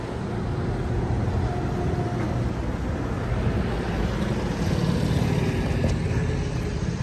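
Steady street traffic noise with a low rumble. A small utility vehicle runs past, and the noise swells for a few seconds around the middle.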